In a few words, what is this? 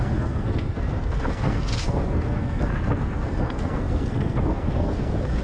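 wind noise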